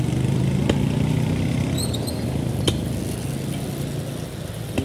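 Vehicle engine idling steadily, its hum slowly fading. A few faint clicks and a brief high chirp about two seconds in.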